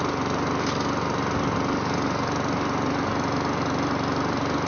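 McCulloch rotary lawn mower's Briggs & Stratton 450 series single-cylinder petrol engine running steadily at an even speed, just started after priming. It is not hunting, and it sounds all right.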